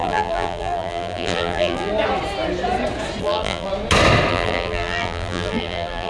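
Spectators chattering, with one loud, sharp crack about four seconds in that rings on briefly after the hit.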